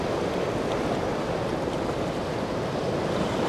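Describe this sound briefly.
Surf washing and breaking with wind buffeting the microphone, a steady rushing noise.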